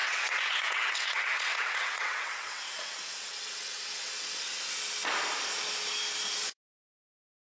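Small audience applauding, the clapping thinning out and dying away over about two seconds, leaving a steady hiss. A single sharp knock comes a little past five seconds in, and the sound then cuts off abruptly.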